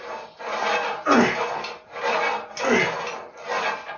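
A man breathing hard and rhythmically through cable reps, a rasping breath about every second, some with a short falling grunt.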